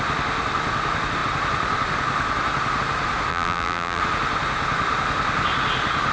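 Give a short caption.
Motorcycle engine running amid steady street traffic noise.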